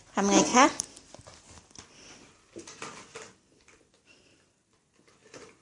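A young girl's voice: a short utterance about half a second in and a fainter one about two and a half seconds in, with faint scattered noise between them.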